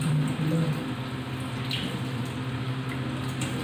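Wet squid being handled and cleaned by hand at a sink, with small drips and splashes of water and a few light ticks, over a steady low hum.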